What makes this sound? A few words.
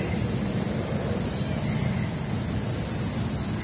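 katydid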